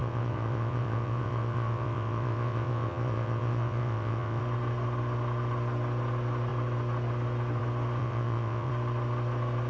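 Metal lathe running under power with a steady low hum, driving the carriage through a threading pass that cuts internal metric threads in a steel nut.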